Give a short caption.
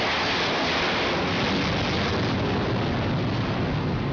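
B-1B Lancer bomber's four turbofan jet engines in a low flyover.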